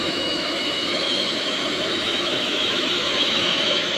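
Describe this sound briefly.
Miyako electric hand mixer running steadily, its beaters whipping buttercream in a metal pot. The motor gives a constant whine that drifts slightly in pitch.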